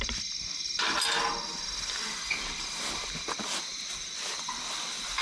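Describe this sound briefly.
Crickets trilling steadily.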